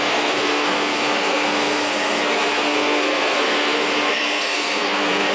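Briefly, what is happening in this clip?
Industrial beam saw running: a loud, steady rushing noise from its saw motors and dust extraction over a constant hum.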